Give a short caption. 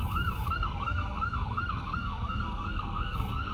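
Emergency vehicle siren heard from inside a moving car over steady engine and road rumble.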